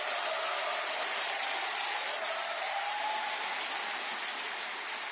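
Audience applauding: steady, dense clapping from a large crowd that swells up just before and slowly tapers off.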